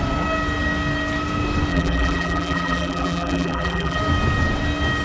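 Glass-bottom tour boat's motor running steadily under way: a low rumble with a constant whine at several pitches.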